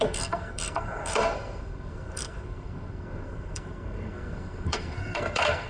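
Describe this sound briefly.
Hand ratchet wrench clicking in a run of short strokes as a bolt is tightened.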